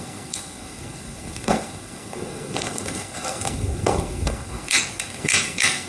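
Handling a small tape-wrapped cardboard box and a plastic snap-off utility knife on a tabletop: scattered sharp clicks and taps with a little scraping, then a quick cluster of four loud clicks about five seconds in.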